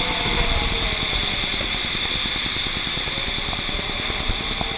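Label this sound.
rain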